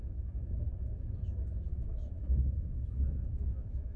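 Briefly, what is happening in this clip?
Steady low rumble of an Alfa Pendular tilting electric train running at speed, heard from inside the carriage.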